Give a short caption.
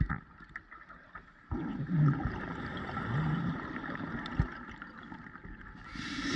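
Scuba diver breathing through a regulator underwater: a short, sharp hiss with each inhale.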